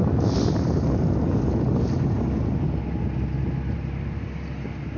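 Strong wind buffeting the microphone on a moving boat's deck, with choppy river water slapping and splashing below. A short hiss of splashing water comes about half a second in.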